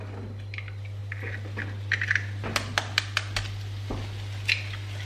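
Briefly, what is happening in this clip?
Two eggs cracked into an oiled nonstick frying pan.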